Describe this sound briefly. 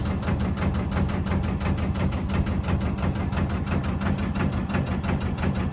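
Narrowboat's inboard diesel engine running steadily at low cruising revs, a constant low, even pulse throughout.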